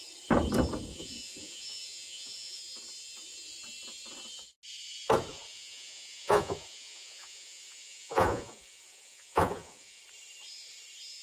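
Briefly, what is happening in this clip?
Hammer blows on a timber beam of a wooden house frame, knocking the beam down into its joint with a post.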